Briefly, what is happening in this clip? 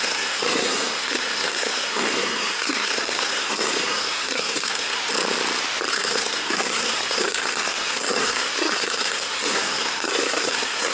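Domestic cat purring softly and steadily while its neck and belly are being rubbed, a sign of contentment. The purr swells and fades in a regular rhythm with each breath.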